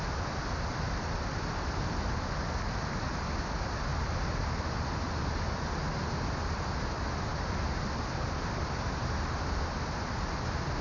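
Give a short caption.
Steady rush of wind over a camera mounted outside on the wing strut, over the steady drone of a Maule M5-180C's 180-horsepower engine and propeller in level cruise flight.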